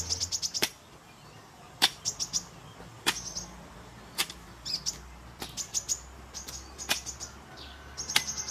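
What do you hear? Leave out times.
Metal hoe blade chopping into dirt in irregular single strikes, while small birds chirp.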